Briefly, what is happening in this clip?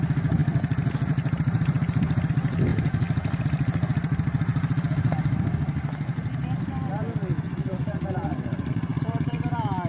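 A small single-cylinder motorcycle engine runs steadily at low speed while the bike tows a wooden hoe through loose field soil.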